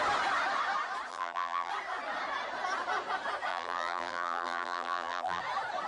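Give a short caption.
Crowd laughter.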